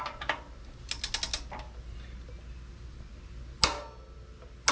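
Torque wrench on a rear shock's lower mounting bolt: a quick run of ratchet clicks about a second in, then a single sharp click near four seconds as the wrench reaches its 40 ft-lb setting.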